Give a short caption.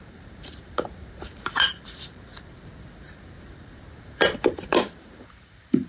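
A plastic IKEA STYRBAR remote and its plastic back plate being handled on a tabletop: scattered sharp plastic clicks and taps.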